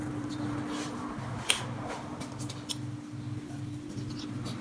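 Knife cutting through bread dough, the blade clicking faintly on a stone countertop a few times, the sharpest click a little under two seconds in and a run of small ticks near the end. A low pulsing hum runs underneath.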